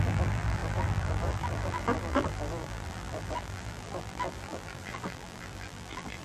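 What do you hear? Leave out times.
Domestic mallard ducks quacking.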